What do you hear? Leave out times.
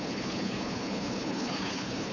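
Steady drone of running workshop machinery, unchanging throughout, with a few faint clicks of wire ends being twisted together by hand.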